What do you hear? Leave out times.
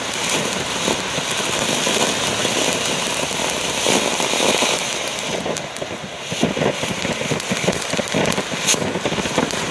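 Kimbolton Fireworks Jumping Jelly Beans ground fountain firing.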